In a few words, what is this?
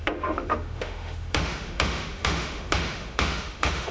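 hammer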